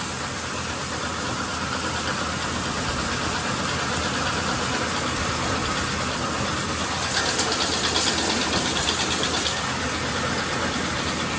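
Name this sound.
grain auger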